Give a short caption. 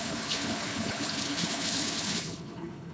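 Bathroom sink faucet running steadily over hands being washed.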